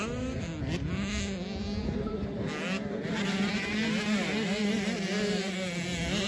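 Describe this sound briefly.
Several motocross bike engines revving up and easing off as they ride the track, their pitches rising and falling and overlapping.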